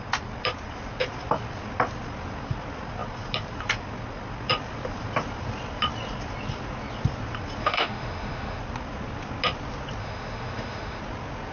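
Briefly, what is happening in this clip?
Wooden rolling pin working scallion pancake dough on a silicone mat: irregular sharp clicks and light knocks as the pin is rolled and repositioned.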